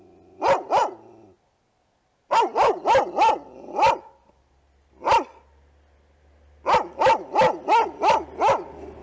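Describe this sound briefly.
Dogs barking at passers-by from behind a fence, territorial barking at people walking down the street. A few single barks come first.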